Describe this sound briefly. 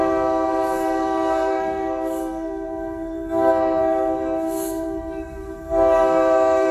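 Diesel locomotive air horn on the lead EMD GP10, several notes sounding together, blowing for a road grade crossing.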